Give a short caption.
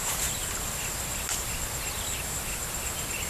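Steady high-pitched insect drone with faint bird chirps scattered through it. A few sharp clicks cut in.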